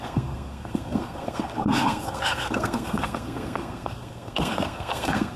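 A large book being handled and leafed through: paper rustling as pages are turned, with a few light knocks, the sharpest about one and a half seconds in and another near the end.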